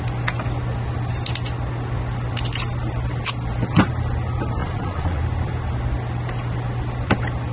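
Hand tools and small connector parts being picked up and set down on a tabletop: scattered clicks and clacks, the loudest a single knock about four seconds in. A steady low hum runs underneath.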